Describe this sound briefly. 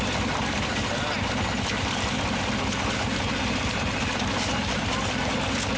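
Motorboat engine running steadily, with water rushing and splashing alongside.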